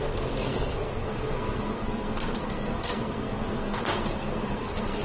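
Light clatter of kitchenware at a kitchen sink: a short hiss near the start, then a few small knocks and clinks, the loudest about three and a half seconds in.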